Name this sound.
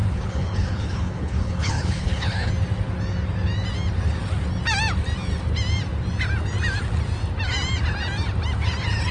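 gull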